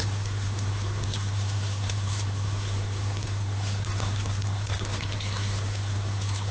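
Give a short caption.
Kittens scrabbling and moving about, making light pattering, scratching and tapping sounds, over a steady low hum.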